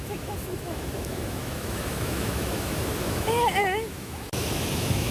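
Rushing river water in spate: a steady, dense noise of fast-flowing water. A short wavering vocal call comes about three and a half seconds in, and the noise changes abruptly a second later.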